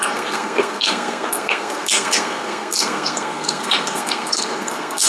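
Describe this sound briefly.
Close-up eating sounds.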